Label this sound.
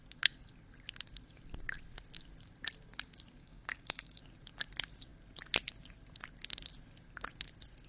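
wet clicks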